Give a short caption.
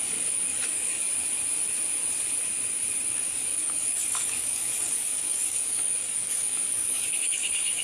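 Steady high-pitched drone of insects over the rushing trickle of a small rocky forest stream.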